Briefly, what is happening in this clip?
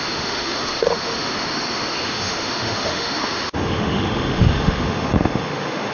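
Night-time rainforest insects chirring steadily in high thin tones, with scattered sharp clicks of spoons against enamel plates and a metal pot.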